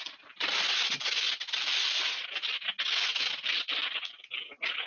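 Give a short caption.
Bursts of rustling, crackling noise coming over the call from a participant's unmuted microphone, in uneven gusts with small clicks through it.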